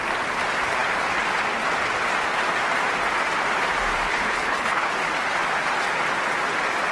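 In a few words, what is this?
applause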